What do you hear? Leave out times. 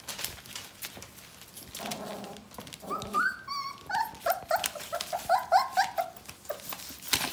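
Border collie puppies about four weeks old whimpering in short, high, scattered calls, with frequent rustling and clicking as they scramble about on newspaper.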